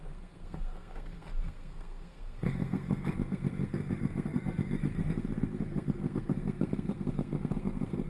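Yamaha YZ250 two-stroke single-cylinder dirt bike engine coming to life about three seconds in, then running with a rapid, uneven beat.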